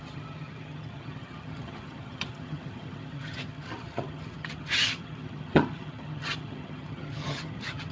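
A metal karahi being lifted off a wood-fired chulha with a cloth and set down on the floor: cloth rustles and light clinks, then one sharp knock a little before six seconds in. Under it runs a steady low rumble.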